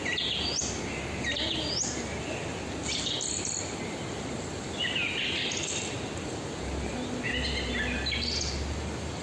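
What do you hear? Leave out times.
Songbirds singing faintly: a scatter of short high chirps and trills throughout.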